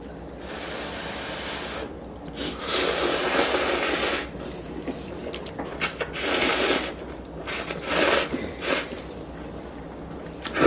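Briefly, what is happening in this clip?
People eating instant ramen.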